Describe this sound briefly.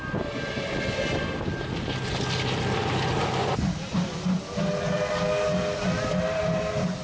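Several train sounds in quick succession.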